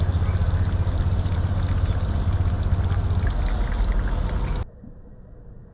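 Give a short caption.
Steady outdoor rushing noise with a heavy low rumble from wind on the microphone.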